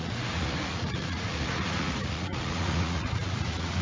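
Inside a moving city bus: a steady low engine rumble under a continuous rush of road and wind noise.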